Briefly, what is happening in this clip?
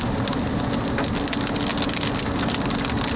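Inside a moving car.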